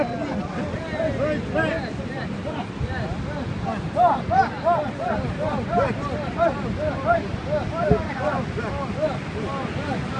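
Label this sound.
men's voices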